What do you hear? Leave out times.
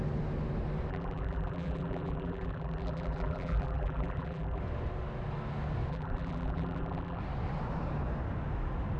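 Motor vehicle engines running close by and passing, heard over steady wind rush on a road bike's handlebar-mounted camera at speed.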